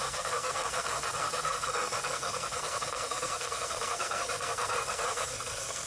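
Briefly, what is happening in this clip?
Jensen live steam engine with a #20 cylinder, fed by a 3-inch electric boiler, running under steam with a steady hissing flutter from its exhaust.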